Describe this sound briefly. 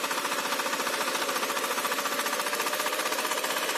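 VST Shakti 130 DI power tiller's single-cylinder diesel engine running steadily under load with a rapid diesel clatter as the rotary tiller works the soil.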